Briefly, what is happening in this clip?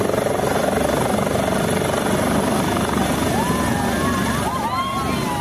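A twin-engine helicopter with a shrouded fan tail rotor comes in to land and keeps running on the ground.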